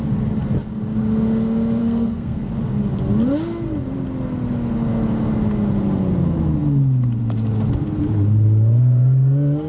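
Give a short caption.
Lotus Evora's V6 with a Carpristo aftermarket exhaust, heard from inside the cabin under way.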